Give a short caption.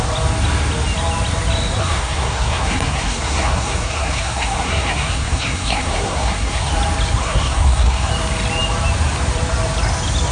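Rural outdoor ambience: small birds chirping on and off, a steady high-pitched pulsing buzz, and a low rumble underneath.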